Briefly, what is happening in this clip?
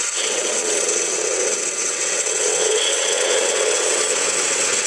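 Recorded hot-rod V8 engine sound played through the speaker of a battery-powered Snap-on Hemi engine model clock. A few clicks as it is switched on.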